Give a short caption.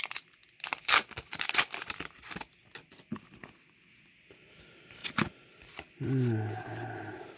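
Foil Pokémon booster pack wrappers crinkling and tearing open.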